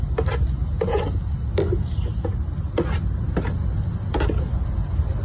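A metal fork stirring tomato sauce in a frying pan, scraping and clinking against the pan in irregular strokes, over a steady low rumble.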